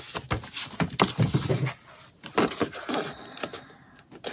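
Paper being handled: book pages and printed sheets rustling and sliding on a cutting mat in a series of short rustles, with a brief pause about two seconds in.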